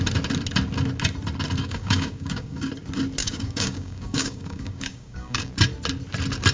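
A nut driver tightening the heater motor's mounting nuts inside a sheet-metal fan housing makes a run of irregular light metallic clicks and rattles as the tool turns and the housing is handled.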